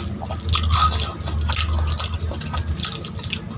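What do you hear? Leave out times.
Close-up eating sounds: a person chewing mouthfuls of rice and curry with many sharp wet mouth clicks, while fingers mix rice and curry on a steel plate.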